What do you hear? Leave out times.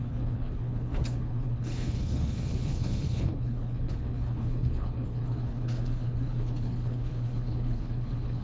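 Inside an electric express train car drawing to a stop and standing at a station platform: a steady low hum of the car's running equipment.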